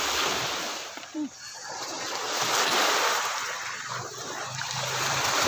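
Sea waves washing onto the beach, the surf swelling and falling back over a few seconds, with a brief short sound about one and a half seconds in.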